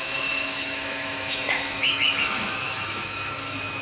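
A small electric motor's steady, faint hum with a light buzz, and a soft click about one and a half seconds in.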